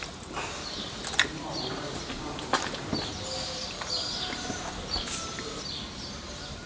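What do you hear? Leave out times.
Birds chirping outdoors, with scattered sharp clicks and taps of hand tools and small metal parts being handled.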